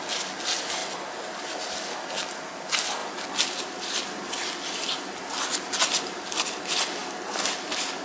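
A spoon spreading sticky chili seasoning paste over stacked perilla leaves, making a faint run of soft, irregular wet clicks and smacks, several a second.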